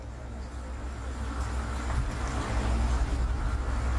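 Low, steady rumble of road traffic with a faint hiss, slowly growing louder.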